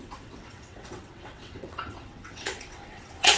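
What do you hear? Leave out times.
Two dogs, a Welsh corgi and a dachshund, gnawing on dried duck-meat chews: faint wet chewing with scattered small clicks.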